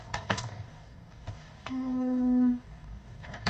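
Light clicks and taps of a sliding-blade paper trimmer as paper is set on it and cut into a strip, several near the start and one more near the end. About one and a half seconds in, a short hummed note.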